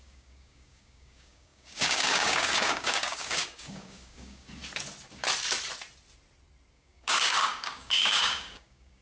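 Several loud crashes and clatters: a long one about two seconds in, two shorter ones around five seconds, and two more near the end, the last with a brief high ring.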